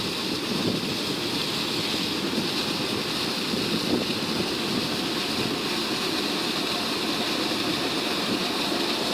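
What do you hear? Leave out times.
Muddy water and compressed air jetting out of a steel discharge pipe as a water well is cleaned by air-lifting with a compressor: a steady, loud rushing gush that does not let up.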